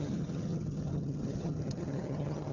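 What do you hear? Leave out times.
Eachine Falcon 185 racing quadcopter's motors and propellers buzzing in flight.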